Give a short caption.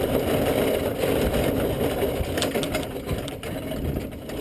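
Horse-drawn driving carriage rolling over a dirt and grass track, a steady crunching rattle of wheels and vehicle with the single horse's hoofbeats mixed in.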